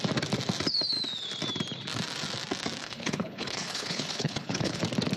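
Handheld firework tube shooting out sparks and shots, a dense, continuous hissing crackle with a falling whistle about a second in.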